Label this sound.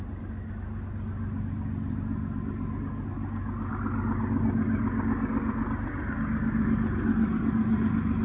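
diesel locomotive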